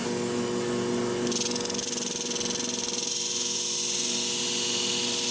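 A flat-hone shear sharpening machine's motor comes on with a steady hum just after the start. About a second in, a steady high hiss joins it as the shear blade's edge is ground against the spinning abrasive disc.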